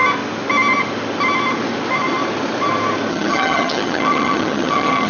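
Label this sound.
garbage truck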